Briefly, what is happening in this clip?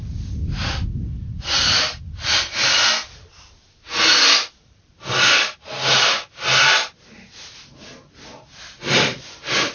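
About a dozen short, irregular crunching rustles of dry leaves underfoot as a person steps and shifts around.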